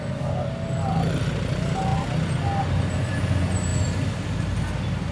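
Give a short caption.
Motorcycle riding in road traffic: engine running steadily under a constant road-noise hiss.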